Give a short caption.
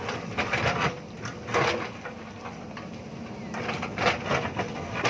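JCB backhoe loader's diesel engine running steadily under load while its backhoe bucket digs into a stony hillside, with repeated sharp cracks and clatters of rock breaking and tumbling.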